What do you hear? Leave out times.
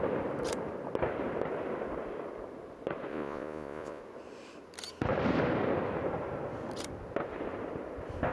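Aerial firework shells bursting in a professional display.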